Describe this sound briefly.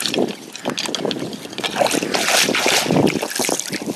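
Shallow river water splashing and sloshing in uneven bursts as someone wades through it and works a hand net on a stick.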